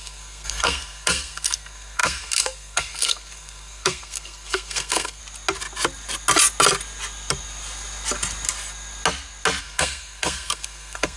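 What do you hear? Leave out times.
Machete blade chopping into green bamboo poles.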